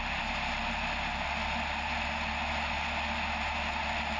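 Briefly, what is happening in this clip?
Single-engine light aircraft in flight, its piston engine and propeller running steadily under heavy airflow noise on the outside-mounted camera.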